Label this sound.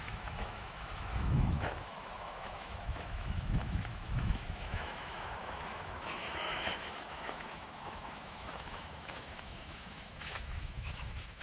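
insects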